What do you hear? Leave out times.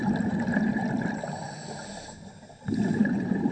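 Scuba diver breathing through a regulator underwater.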